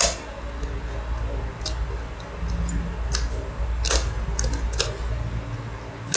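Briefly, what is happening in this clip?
YongJun Yeet Ball, a plastic spherical twisty puzzle, being turned by hand.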